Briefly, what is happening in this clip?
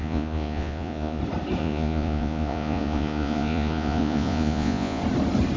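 Express train hauled by a WAP-7 electric locomotive rolling past on arrival.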